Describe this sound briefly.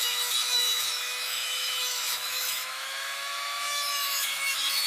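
Rotary tool spinning a fiberglass-reinforced cut-off wheel at high speed, its motor whining steadily while the wheel grinds through steel wire mesh with a gritty, hissing rasp.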